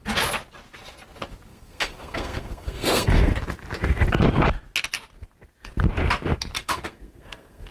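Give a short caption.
Hands working with tools and small plastic and metal parts at a workbench: irregular knocks, clicks and clatter with stretches of rustling.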